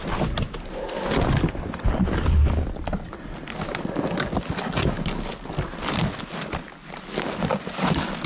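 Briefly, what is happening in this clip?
Footsteps crunching through dry brush, dead pine needles and twigs, with irregular steps and the rustle of branches brushing past.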